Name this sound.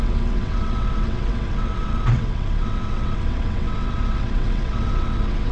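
backup alarm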